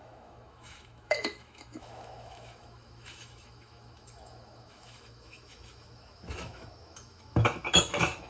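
Terracotta pots and wooden kitchen utensils knocking and clinking as they are handled and set down. A couple of sharp clinks come about one and a half seconds in and a knock about six and a half seconds in. Near the end comes the loudest part, a quick run of clatters as wooden spoons are picked up.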